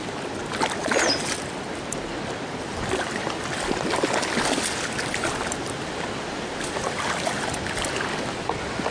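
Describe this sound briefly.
Water splashing and sloshing in irregular bursts as a hooked trout thrashes at the surface near the bank and is brought into a landing net.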